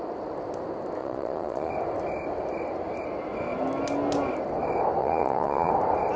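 Night-time countryside ambience: a frog and insect chorus, with a high chirp repeating about twice a second over a steady hiss.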